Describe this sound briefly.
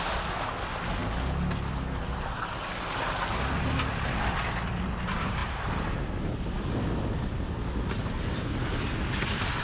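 Wind buffeting an exterior microphone over the low rumble of a Toyota Tundra pickup crawling along a dirt trail.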